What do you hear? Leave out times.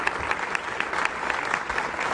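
Audience applauding.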